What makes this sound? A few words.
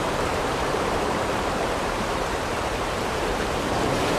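river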